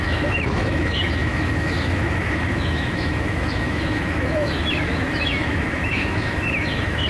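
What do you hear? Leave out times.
Small birds chirping in many quick, short notes over a low rumble that slowly fades as a passenger train pulls away.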